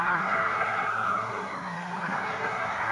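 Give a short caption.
An RC Tatra 130 model truck's sound module plays a simulated air-cooled diesel V8 with howling cooling fans, revving up and down as the truck drives.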